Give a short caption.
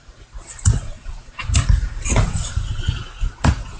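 Sharp, scattered clicks of a computer mouse being used to select and open items on screen, about six in all.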